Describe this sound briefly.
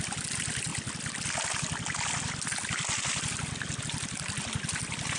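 Shallow water trickling and splashing through a narrow muddy channel, a steady run with irregular louder splashes, a cluster of them late on.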